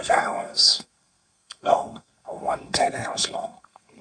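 A man whispering in two short phrases separated by a brief pause.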